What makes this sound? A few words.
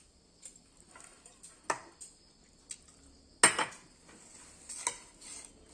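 cutlery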